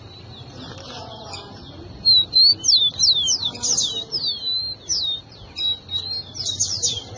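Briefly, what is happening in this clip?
Rufous-collared sparrows (tico-tico) singing: clusters of sharp, quick whistled notes that each slide downward, in phrases with short pauses between them.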